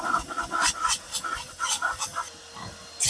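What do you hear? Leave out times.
Car floor carpet being cleaned: a vacuum hose nozzle rasps and knocks irregularly against the pile.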